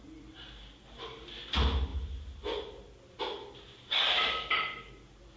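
Hard, rhythmic breathing through a set of double-kettlebell jerks, with sharp exhales on each rep. There is a dull thud about two seconds in, and a loud burst of breath with a knock just after four seconds as the bells come back down.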